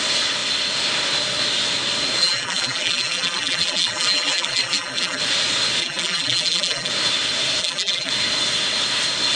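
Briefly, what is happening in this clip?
Four Rolls-Royce RB211 turbofans of a Boeing 747-400 running at low taxi power: a steady high fan whine over an even rushing jet noise.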